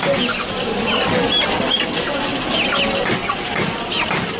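A heavy chopping blade striking chicken on a wooden log block: about six sharp chops, roughly one a second, with high chirps between them.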